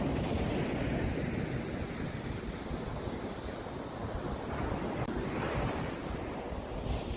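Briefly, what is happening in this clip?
Sea waves breaking on a sandy beach.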